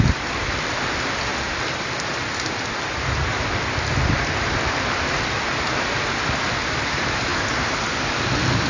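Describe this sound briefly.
Steady heavy rain in a storm.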